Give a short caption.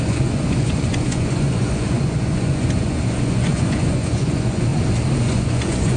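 Steady low rush and hum of an airliner cabin parked at the gate, the ventilation noise heard from a window seat.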